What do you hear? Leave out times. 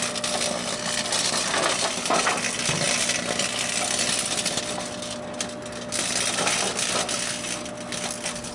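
Microwave oven running with a load of metal cans inside: a steady electrical hum under loud, continuous crackling and snapping of electrical arcing between the cans.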